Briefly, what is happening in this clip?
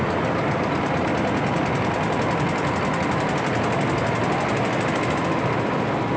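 Air blower of a diesel-fired bitumen tank burner running steadily, with a faint steady whine over its hum.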